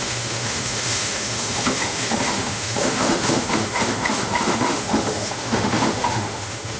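Sea bass fillets sizzling in hot oil in a frying pan on a gas burner, a steady frying hiss just after the fillets have been flipped, with a steady low hum underneath.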